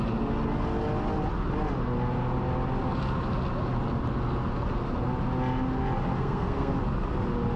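Straight-piped exhaust of a BMW M4 G82's twin-turbo inline-six at a steady cruise, a loud, even drone whose pitch holds level with a few small shifts.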